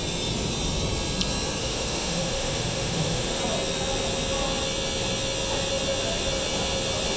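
Samsung 7.5 kg front-loading washing machine on its spin cycle at about 1000 RPM: a steady, very smooth hum with no knocking or grinding. A faint steady whine comes in about one and a half seconds in.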